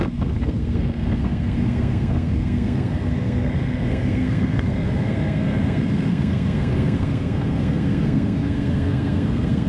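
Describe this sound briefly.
Sport motorcycle engine running at highway cruising speed, with heavy wind rushing over the microphone. The engine note holds steady.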